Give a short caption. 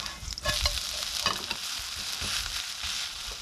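Shredded zucchini and potato pancake sizzling in hot oil in a frying pan, a steady high hiss. A wooden spatula scrapes and knocks against the pan a few times.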